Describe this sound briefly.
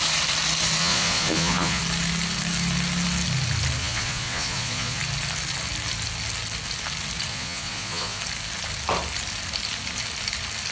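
Spice paste sizzling as it fries in a metal wok.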